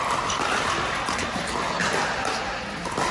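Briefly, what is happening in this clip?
Pickleball rally.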